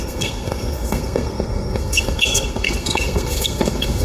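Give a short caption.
Tennis rally: sharp hits of racket on ball.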